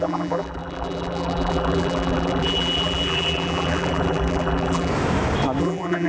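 Road traffic noise that swells about a second in and then holds steady, with a brief high tone near the middle.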